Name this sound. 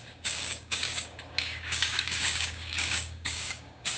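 spray can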